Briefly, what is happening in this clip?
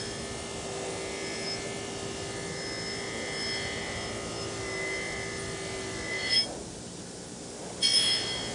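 Bench grinder's wire wheel running and scrubbing rust off a steel double bit axe head, a steady hum and scraping that dips for a moment a few times as the head is lifted and repositioned.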